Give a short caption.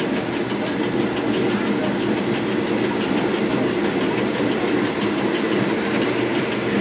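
A moving diesel train heard from the front cab: a steady low rumble of the engine mixed with the noise of the wheels running on the rails.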